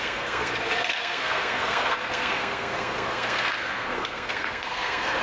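Ice hockey play echoing around a rink: skate blades scraping the ice, with scattered sharp clacks of sticks and puck, over a steady low hum.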